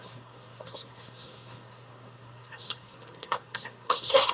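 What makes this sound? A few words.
newspaper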